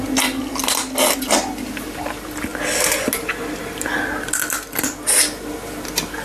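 Close-miked wet sucking, slurping and smacking as pickled raw blue swimming crab is pulled apart by hand and its meat sucked from the shell, in short sharp bursts scattered through, the loudest cluster about four seconds in.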